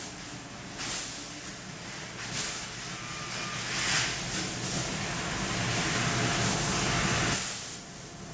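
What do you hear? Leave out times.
Trumpf fibre laser cutting machine cutting sheet metal.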